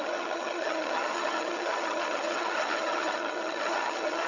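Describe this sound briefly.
Bench drill press running with an abrasive attachment in its chuck while a steel ball-peen hammer head is held against it: a steady rough scraping as rust is ground off the head.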